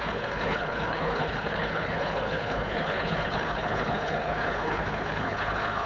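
Kubota compact tractor's diesel engine running steadily as its front loader carries a 1,000-pound tote of feed raised on pallet forks.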